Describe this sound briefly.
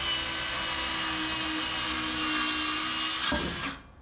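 Timber decking boards being sawn and handled.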